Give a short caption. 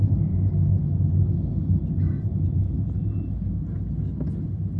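Steady low rumble of a vehicle's engine and tyres on the road while driving, heard from inside the cabin.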